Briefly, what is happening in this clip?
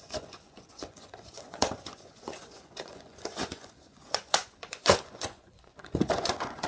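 A boxed action figure being opened by hand.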